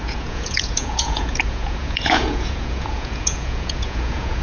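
A few faint, scattered clicks over quiet room tone.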